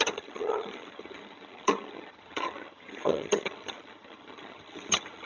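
Irregular sharp metal clicks and taps, roughly one a second, of a ratcheting open-end wrench working a stubborn flare nut on a clutch master cylinder line.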